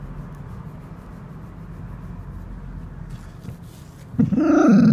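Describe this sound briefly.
Border Collie giving a loud, drawn-out grumbling whine.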